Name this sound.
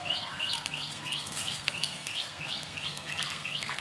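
chirping call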